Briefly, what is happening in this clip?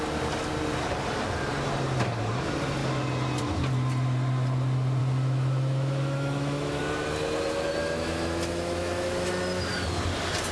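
Mazda RX-7 time-attack car's rotary engine heard from inside the cockpit, running hard on track.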